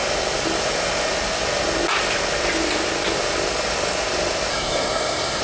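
A single sharp plastic click about one and a half seconds in as a hand-cream tube is opened and its cap handled, followed a little later by a fainter tick, over quiet room tone.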